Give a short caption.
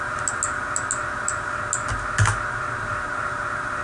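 Computer keyboard keystrokes.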